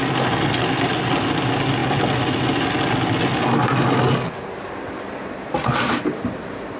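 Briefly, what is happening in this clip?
Pot of ginger and lime slices in water at the boil, a steady low hiss.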